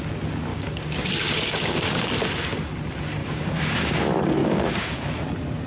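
Bleach solution splashing and trickling in two bursts, the first about a second in and a fuller, lower one around four seconds in.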